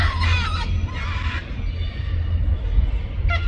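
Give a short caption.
Laughing kookaburras calling.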